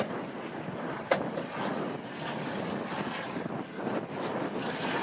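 Two sharp clicks about a second apart as a pointed fitting is pressed down into place on the body of a Citroën DS, over a steady engine-like drone.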